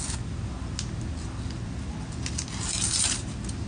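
Craft tape being peeled off a stencil transfer and crumpled by hand, in short faint rustling bursts near the start and again about three seconds in, with a few small clicks.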